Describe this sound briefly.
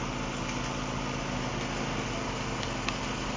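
Engine of concrete-pouring machinery running steadily.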